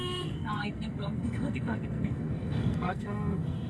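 Steady road and engine rumble of a car heard from inside the cabin while driving, with a brief horn toot at the very start.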